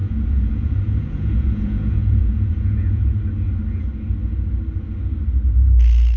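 Fire engine's diesel engine rumbling, heard from inside the cab while driving, with a short burst of hiss about six seconds in.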